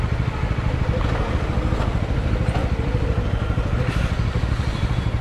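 Vehicle engine running steadily while driving: a low, fast-pulsing hum.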